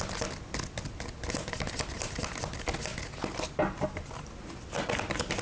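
Tarot cards being shuffled by hand: a run of quick, uneven clicks and slaps of card on card.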